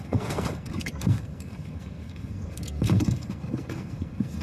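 Steady low hum inside a car cabin, broken by knocks and rustles of handling. The sharpest knock comes about a second in, and a short cluster of knocks follows around three seconds.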